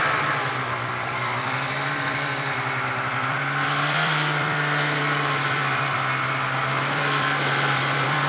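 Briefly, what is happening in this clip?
Snowmobile engine running at a steady pitch, with several small dips and rises in revs.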